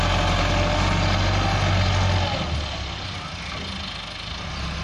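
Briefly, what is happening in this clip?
Diesel farm tractor engine running under load as it drags a rear levelling blade through loose soil and manure.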